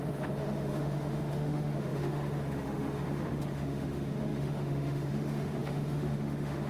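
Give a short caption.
Johnson 9.5 hp two-stroke outboard motor running at a steady throttle, pushing a small aluminium boat under way.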